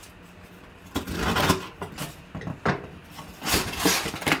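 Cardboard box being opened: a knife slitting the packing tape, then the cardboard flaps pulled open, a series of scraping, rustling sounds with a thump near the end.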